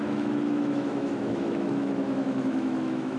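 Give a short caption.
Federal Signal 3T22 outdoor warning siren sounding a steady blast for its noon test: a sustained multi-tone chord whose loudness wavers slightly. It sounds at full volume now that the jammed bottom damper plate has been removed.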